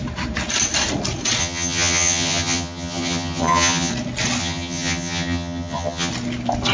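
Rustling plastic wrapping and clinking metal drill-press parts being handled, with scattered clicks and a sharper knock about half a second in and another near the middle.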